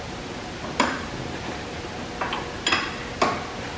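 Four sharp metallic clicks with a short ring, from bolts and a hand tool knocking against metal while the bolts that join the engine to the bell housing are being fitted: one about a second in, three close together near the end.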